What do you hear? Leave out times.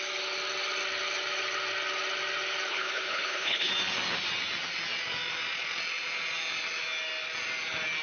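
Handheld angle grinder with a thin cutting disc running and cutting through stair-nosing tile trim, one steady loud grinding whine through the whole stretch, its tone shifting as the disc bites into the trim.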